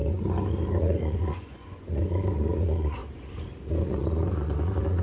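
Rottweiler play-growling while tugging on a rubber ball held in a person's hand: three long, low growls, each a second or two long, with short gaps between.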